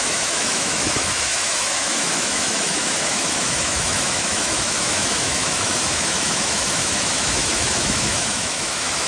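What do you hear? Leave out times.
Waterfall pouring, heard close up at its foot: a dense, steady rush of falling water.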